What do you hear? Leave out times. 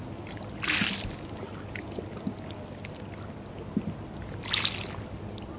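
Small waves lapping on a pebble shore.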